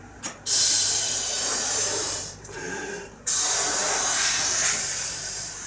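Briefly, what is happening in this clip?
A long rocket balloon being blown up by mouth: two long, hissing breaths of air pushed into it, with a short pause between them.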